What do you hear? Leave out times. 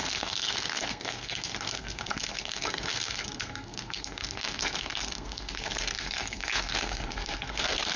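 Foil booster-pack wrapper of trading cards crinkling and crackling in the hands as it is torn open at the top.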